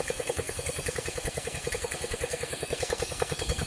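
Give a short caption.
Stand-mounted electric diamond core drill running steadily, its water-fed core bit grinding down into a concrete pavement slab.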